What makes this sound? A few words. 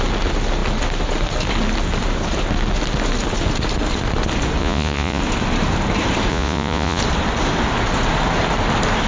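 rain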